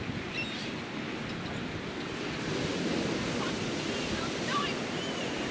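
Steady wash of ocean surf, swelling a little in the middle, with a few faint short high chirps.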